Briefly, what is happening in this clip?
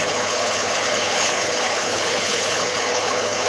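Wood lathe running steadily while a long hand chisel cuts into a spinning wooden charpai leg: a constant motor hum under the hiss of the tool shaving the wood.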